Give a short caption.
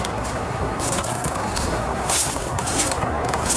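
Steady road traffic rumbling, with footsteps and dry twigs and debris crackling underfoot in many small clicks.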